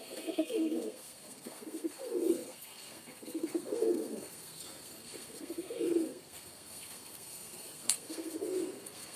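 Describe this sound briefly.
Domestic pigeons cooing in a loft.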